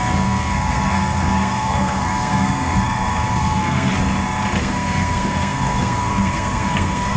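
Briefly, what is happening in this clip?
Soba noodle-making machine running as a sheet of buckwheat dough feeds through its rollers and cutter: a steady motor hum and whine, with a few sharp clicks along the way.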